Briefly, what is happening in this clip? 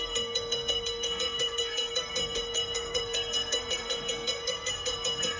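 Railroad grade-crossing warning bell ringing rapidly and evenly, a sign that a train is approaching the crossing.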